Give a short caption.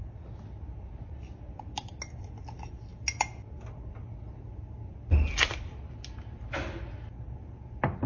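Tableware clinks and knocks: a metal spoon against a porcelain plate and a ceramic mug set down on a countertop.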